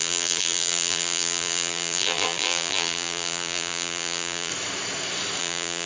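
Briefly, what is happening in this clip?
Chopped garlic and green chillies sizzling steadily in hot oil in a small pan as a tempering, the garlic frying to golden brown.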